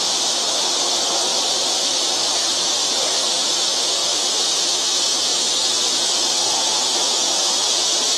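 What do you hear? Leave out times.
A steady, high-pitched insect chorus, with a few faint scrapes from a hand carving chisel cutting into a wooden cane stem.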